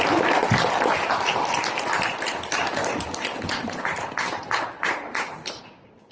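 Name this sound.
applause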